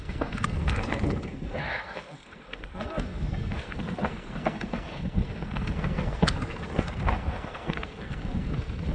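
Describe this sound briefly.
Mountain bike descending rough dirt singletrack at speed: tyres rumbling over dirt and roots, with frequent knocks and rattles from the frame, chain and suspension over bumps.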